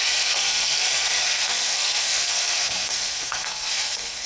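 Whole small brinjals (eggplants) sizzling in hot oil in a kadhai, roasted for bharit, with a steady hiss. A wooden spatula scrapes and knocks against the pan a few times as they are turned and lifted out.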